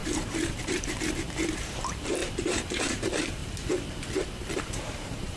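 Knife blade scraping the skin of a scalded carcass held in a basin of water: a run of faint, short scrapes about three a second, louder in the middle and thinning out near the end.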